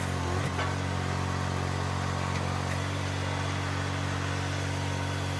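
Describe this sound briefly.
Small engine running steadily to drive a hydraulic firewood splitter as it forces a log round through a multi-blade wedge grid.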